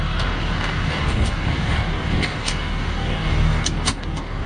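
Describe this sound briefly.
New Holland T2420 compact tractor's diesel engine running steadily as the tractor is manoeuvred to hitch up a mower.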